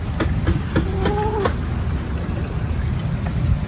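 A hen's drawn-out call, about half a second long and rising slightly, a second or so in, with a few light taps before and after it and another short call starting near the end.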